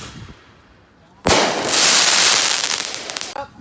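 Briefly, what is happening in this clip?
Backyard consumer firework going off.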